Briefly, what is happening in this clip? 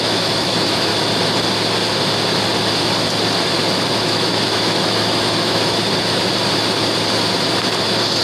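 Steady airliner cabin noise while taxiing: the engines running at low thrust and the cabin air system hissing, over a constant low hum.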